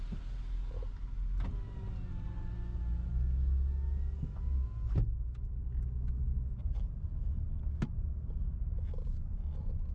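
Car rolling slowly, with a steady low engine and road rumble. For about three seconds a rising motor whine plays, ending in a click about four and a half seconds in. After it the outside hiss drops away, as a power window closes.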